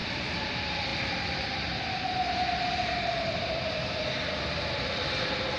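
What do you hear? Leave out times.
Rubber-tyred Sapporo subway Namboku Line train approaching the platform through the tunnel.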